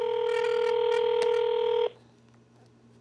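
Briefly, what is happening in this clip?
Telephone ringback tone heard over the phone line.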